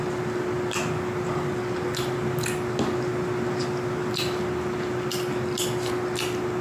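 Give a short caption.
A metal fork clinking and scraping on a ceramic plate, about fifteen sharp clicks at irregular moments, with chewing in between. A steady low hum runs underneath.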